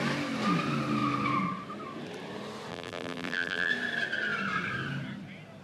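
Tires squealing in a burnout, with the engine revving underneath. The squeal breaks off about one and a half seconds in, comes back higher-pitched about a second and a half later, and fades out near the end.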